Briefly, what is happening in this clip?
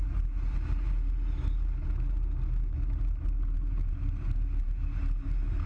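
Steady rush of airflow buffeting a camera mounted on the wing of a Wills Wing Falcon 3 hang glider in flight, a loud wind noise with a deep rumble.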